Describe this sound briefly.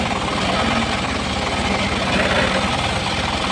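Homemade engine-driven circular sawmill running, its blade ripping lengthwise through a log over the steady drone of the machine.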